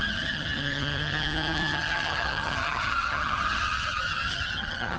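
Car tires squealing continuously as a car spins donuts on asphalt, a steady high-pitched screech. The engine revs underneath, its note climbing over the first couple of seconds.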